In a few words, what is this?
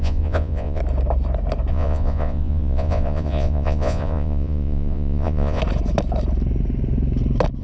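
helicopter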